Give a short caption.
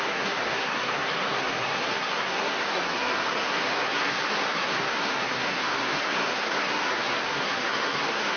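Creek water rushing over rocks and a low ledge in a steady, unbroken whitewater rush.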